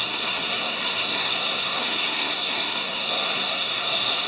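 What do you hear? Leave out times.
Steady rush of water circulating through marine holding tanks, with the running of their pumps and aeration.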